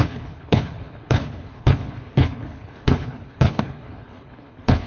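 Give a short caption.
Daytime aerial fireworks bursting overhead.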